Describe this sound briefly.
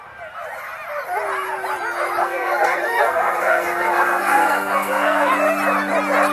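A chorus of many Alaskan huskies howling and yipping together, fading in from silence and growing louder. Low steady tones come in underneath one after another.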